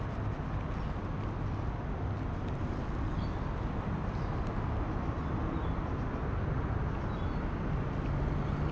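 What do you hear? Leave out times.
Steady road-traffic noise.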